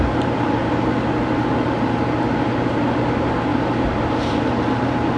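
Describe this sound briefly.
Steady background hum with a constant low pitch, broken by a few short clicks.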